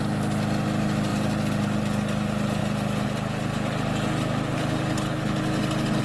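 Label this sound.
lawn mower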